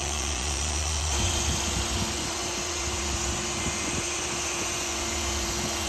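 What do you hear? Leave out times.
Rupes random-orbital polisher with a foam pad running steadily against car paint while working in polish.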